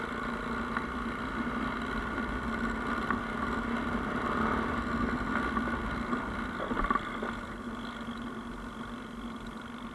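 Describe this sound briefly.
Yamaha Ténéré motorcycle engine running at a fairly steady pace while riding, with a few sharp clicks and knocks.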